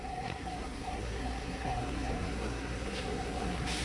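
A 2012 Chevy Cruze's 1.8-litre four-cylinder engine idling steadily: a low running rumble with a steady high whine that pulses about four times a second.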